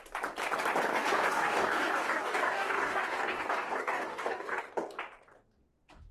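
Audience applauding: many hands clapping together, starting suddenly and dying away about five and a half seconds in.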